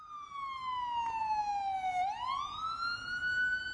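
Ambulance siren wailing loudly. Its pitch falls slowly for about two seconds, then rises back up and holds near the top, and starts to fall again near the end.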